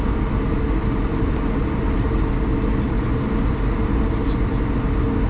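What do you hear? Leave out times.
Cabin noise of an Airbus A220-300 on the ground, its Pratt & Whitney PW1500G geared turbofans at low taxi power: a steady low rumble with a few steady hums.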